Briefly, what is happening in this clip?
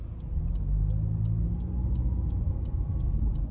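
Honda CR-V being driven, heard from inside the cabin: a low road and engine rumble.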